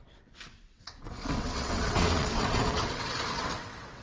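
Steel roll-up storage unit door being opened: a couple of clicks at the latch about half a second and a second in, then the door rolling up, loud for about two and a half seconds.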